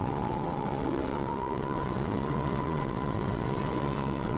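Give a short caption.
Class 66 diesel locomotive heard from its cab while under way.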